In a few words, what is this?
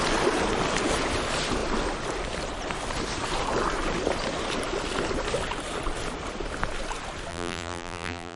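river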